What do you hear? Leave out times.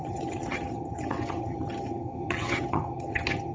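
A spoon stirring wet, marinade-coated chicken pieces in a bowl: a wet squelching with irregular clicks and taps of the spoon against the bowl, over a steady low hum.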